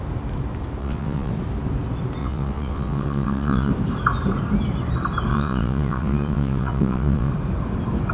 koeln, mediapark, trackbed - train passing
nice abandoned area along the tracks. lots of rabbits. intercity express passing slowly. warm spring evening.
Köln, Deutschland, 17 June